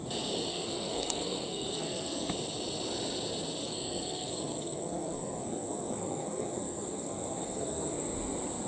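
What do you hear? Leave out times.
Steady high-pitched insect chorus droning over a soft rush of river water.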